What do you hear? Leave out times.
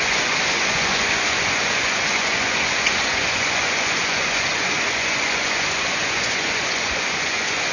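Steady rain falling on grass, trees and paving: an even hiss with scattered sharper drop taps.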